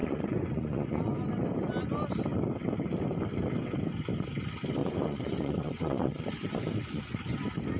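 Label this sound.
boat engine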